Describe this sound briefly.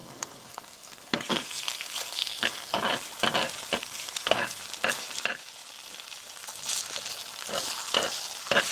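Egg sizzling steadily in a mini cast iron skillet.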